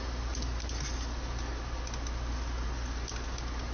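A few faint metallic clicks from vise-grip locking pliers clamped on a broken-off screw as they are worked to turn it, over a steady low hum.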